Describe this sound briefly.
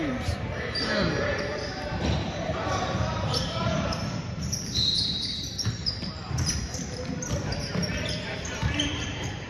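Basketball game in a gym: the ball bouncing on the hardwood court, sneakers squeaking in short high chirps, and voices of players and spectators echoing through the hall.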